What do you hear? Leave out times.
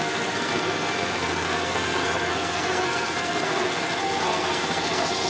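Old tractor's engine running steadily while the tractor drives along.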